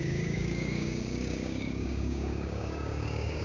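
Road vehicle engines running with a low, steady hum that slowly fades.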